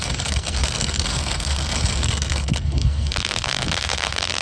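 Winda Snow Cone ground fountain firework spraying sparks with a hiss and crackle. About three seconds in the spray turns much louder and denser.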